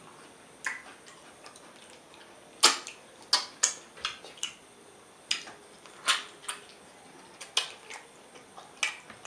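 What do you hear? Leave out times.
Close-miked wet mouth sounds of eating pounded yam fufu with slimy ogbono-okra soup.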